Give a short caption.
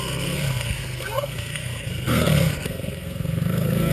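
Small dirt bike engines running.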